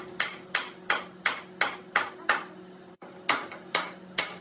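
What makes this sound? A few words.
hammer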